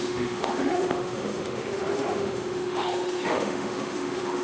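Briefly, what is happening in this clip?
Dogs whimpering in several short whines that rise and fall in pitch, over a steady hum.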